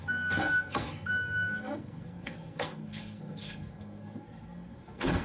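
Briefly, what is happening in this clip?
Car door being handled: two short beeps.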